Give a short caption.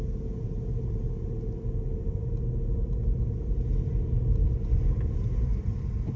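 Car driving slowly along a lane, heard from inside the cabin: a steady low rumble of engine and tyres on the road.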